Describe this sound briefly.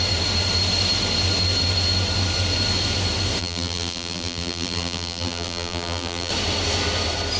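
CIÉ 071 class diesel-electric locomotive moving slowly over an inspection pit, its wheels giving a steady high squeal over the low hum of the running engine.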